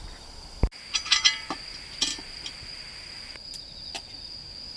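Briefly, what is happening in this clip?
Metal camp cookware clinking as a brass alcohol burner and a metal pan stand are handled, several sharp clinks, over a steady high insect chirring.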